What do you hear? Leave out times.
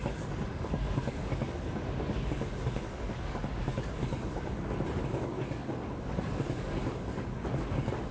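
A train passing close by at speed, a continuous loud rumble with wheels clattering over rail joints in a steady repeating rhythm.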